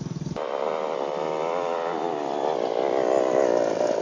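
A chorus of frogs calling, a steady wavering buzz of many overlapping voices. A low humming buzz cuts off about half a second in.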